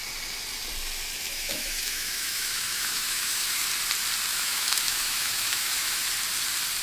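Marinated pork chops sizzling on the ribbed plate of a round electric indoor grill: a steady frying hiss with an occasional faint crackle, growing a little louder over the first few seconds.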